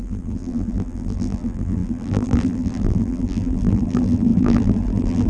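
Wheeled metal cart rolling over a concrete floor: a steady low rumble with scattered rattling clicks, growing louder over the first few seconds.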